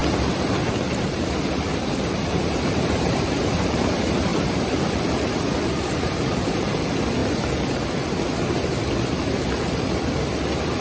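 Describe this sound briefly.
Heavy rain pouring steadily onto a street and parked cars, an even hiss with no letup.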